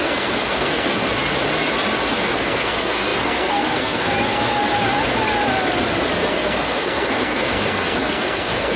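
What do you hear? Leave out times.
Water splashing steadily as it pours from the scoops of a wooden water-lifting wheel (Wasserschöpfrad), an even rushing with no breaks.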